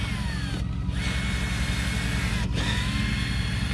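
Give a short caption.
Radio-controlled model Cat machine working.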